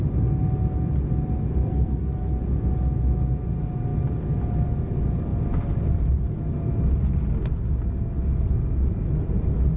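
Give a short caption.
Jet airliner cabin noise during landing, heard from a window seat over the wing: a loud, steady rumble of engines and airflow with a steady engine tone that drifts slightly in pitch.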